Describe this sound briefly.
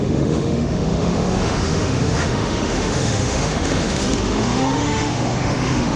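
Sport quad's engine running hard at speed, revving up and down, amid other dirt bikes and quads revving in a group ride.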